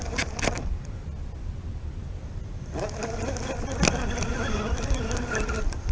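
Fishing reel being cranked, a steady whirring buzz starting about two and a half seconds in. A few sharp clicks and rubbing from a hand handling the camera come at the start and again near the end.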